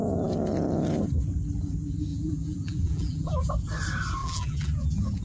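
Domestic animal calls: a harsh call lasting a little over a second shortly after the start, then a few short calls and a brief falling call about three and a half seconds in.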